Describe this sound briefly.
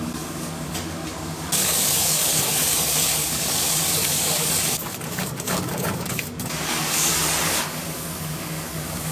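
Large pot of greens boiling hard on the stove.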